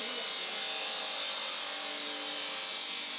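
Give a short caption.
TM2480B-2 vacuum membrane press running its air system.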